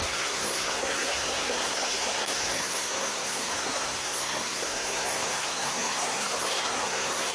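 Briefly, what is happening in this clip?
Night-time forest ambience: a steady, even hiss with faint, regular high-pitched chirps, and a few short rustles and knocks.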